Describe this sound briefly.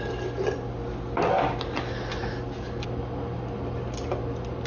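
Glass mason jar being handled and set down.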